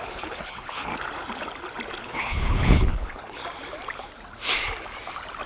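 River current swirling and washing around a person wading through it. A louder low whoosh comes about two and a half seconds in, and a short, bright hiss of water about four and a half seconds in.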